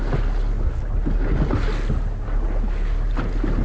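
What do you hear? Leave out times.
Outboard motor running steadily at slow trolling speed, a low even hum, with wind buffeting the microphone and choppy water washing past the hull.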